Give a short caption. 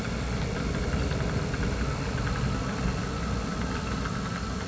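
Model BR Class 08 diesel shunter and brake van running along the track, with a steady engine-like running sound.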